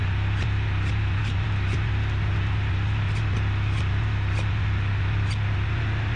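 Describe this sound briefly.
A vehicle engine running steadily with a strong low hum, and a few faint ticks over it.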